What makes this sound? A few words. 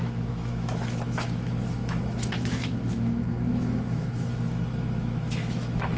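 book pages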